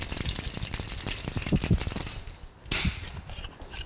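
Two-piece stainless steel Boston shaker shaken hard without ice in the dry shake of a pisco sour. The liquid egg-white mix sloshes and the strainer spring rattles inside, whipping the mix into froth. One sharp knock comes about three seconds in.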